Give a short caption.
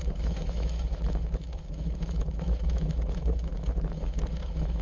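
Steady low rumble of bicycle tyres rolling over a gravel road, mixed with wind buffeting the microphone of a bike-mounted camera.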